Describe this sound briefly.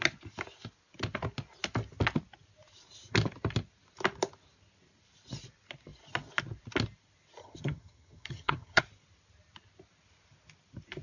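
Fingers and a kitten's paws tapping and scratching on a clear plastic storage drawer during play: irregular clusters of sharp clicks and light knocks, with brief pauses between bouts.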